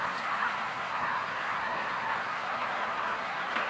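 Steady outdoor background noise, an even hiss with no distinct source, with a faint click early on and a sharper click just before the end.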